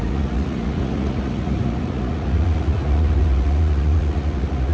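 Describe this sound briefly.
Automatic car wash tunnel heard from inside the car: water and soap spraying over the windshield and body as a steady hiss.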